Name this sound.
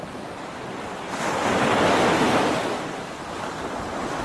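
ocean waves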